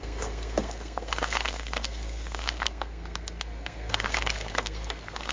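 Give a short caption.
Car tyre slowly rolling over and crushing popcorn and plastic objects on paving stones.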